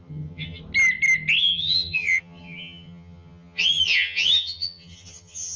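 Orange-headed thrush singing two loud phrases of clear whistled notes that slide up and down. The second phrase ends in a fast, very high chatter.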